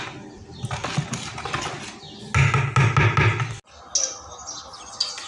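A hand mixing fish pieces in a bowl of wet black mbongo spice paste: short squelching and scraping strokes, with a louder stretch carrying a pitched sound about two and a half seconds in.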